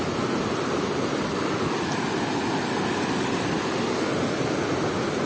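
Surf breaking and washing up over shallow sand: a steady rushing of water with no distinct breaks.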